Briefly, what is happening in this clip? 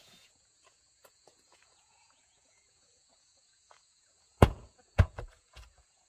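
A steady high insect drone runs throughout.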